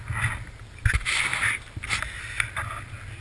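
Scuffing and rattling of mountain bikes and feet being moved over a stony trail, with a sharp knock a little over half a second in followed by a short scrape.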